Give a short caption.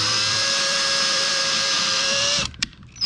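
Ryobi 18 V cordless drill boring a pilot hole through a plastic kayak mount plate and hull, in two runs.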